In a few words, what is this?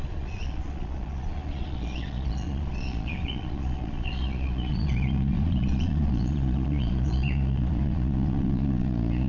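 freight train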